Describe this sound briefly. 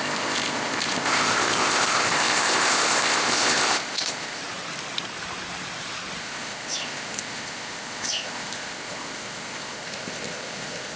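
Water pouring and trickling, with scattered clicks and knocks from hands handling fresh bamboo shoots.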